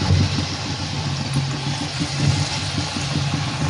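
Gram-flour pakoras deep-frying in hot oil in a kadhai: a steady sizzle with many small crackles and pops, over a low steady hum.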